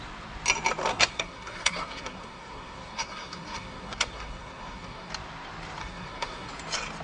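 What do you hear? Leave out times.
Metal clinks and ticks of a wrench turning a nut onto a bolt through a steel mounting plate and bracket.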